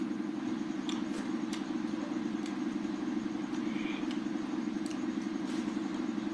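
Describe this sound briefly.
A loud, steady mechanical drone, like a running motor or engine, unchanging throughout, with faint scattered clicks of fingers and food on steel plates.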